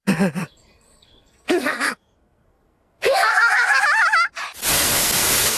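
Two short pitched vocal blips, then a warbling, wavering cry about three seconds in, followed by about a second and a half of loud TV-static hiss from a VHS-style transition effect.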